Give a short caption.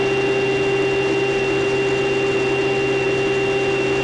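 Radio-controlled model plane's motor and propeller, heard close up from the onboard camera, holding one steady, unchanging pitch in level cruise, loud, over a rush of noise.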